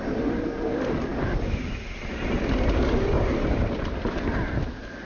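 Mountain bike riding over a bumpy dirt singletrack: a steady rumble of tyres on dirt and a rattle of the bike, easing off somewhat near the end.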